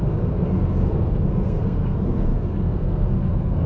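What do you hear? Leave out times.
Steady low rumble of a car cruising at highway speed, heard from inside the cabin: road and tyre noise with the engine underneath.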